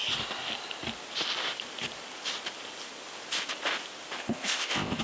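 Footsteps in snow, short irregular steps about one to two a second over a faint steady outdoor hiss.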